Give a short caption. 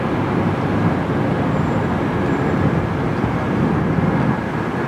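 Boeing 777-300ER's GE90 turbofan engines whining and rumbling as the jet flies past low on landing approach.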